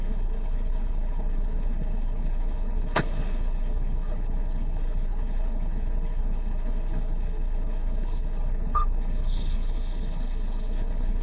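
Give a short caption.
Semi truck's diesel engine idling steadily, picked up in the cab.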